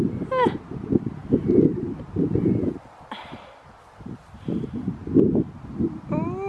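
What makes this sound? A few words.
human voice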